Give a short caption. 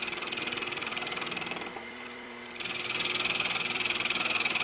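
Gouge making push cuts into a spinning green-wood log on a lathe, over the lathe's steady hum.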